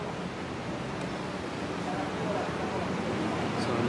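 Steady outdoor street ambience picked up by a camera's built-in microphone while walking: a constant rushing noise with faint voices of passers-by.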